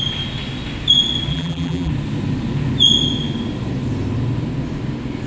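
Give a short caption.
Chalk squeaking against a blackboard during writing: four short, high squeaks, each dipping slightly in pitch, over a low background rumble.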